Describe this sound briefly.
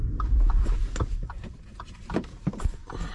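Irregular clicks and knocks with a few low thumps inside a car cabin, from a hand working the console and door controls and from the camera being handled.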